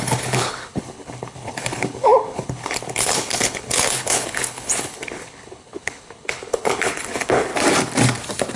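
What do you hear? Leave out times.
Scissors slicing and tearing packing tape on a cardboard box, with cardboard and tape crinkling in irregular bursts and sharp clicks as the box is handled and its flaps pulled open.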